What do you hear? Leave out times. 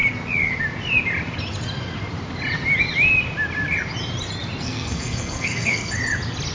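A chorus of small birds chirping and twittering, many short quick calls overlapping.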